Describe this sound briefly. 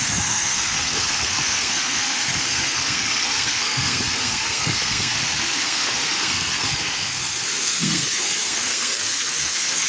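Waterfall pouring off a rock overhang and spraying down close to the microphone: a loud, steady hiss of falling and splashing water.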